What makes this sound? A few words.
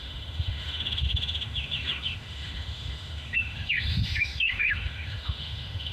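birds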